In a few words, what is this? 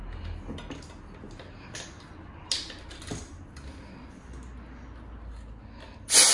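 compressed air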